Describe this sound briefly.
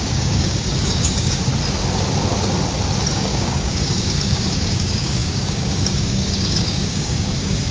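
Outdoor ambience: steady low background noise.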